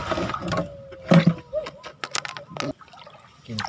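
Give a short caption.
Shallow seawater splashing and sloshing as someone wades through it, in two short bursts, with scattered small clicks.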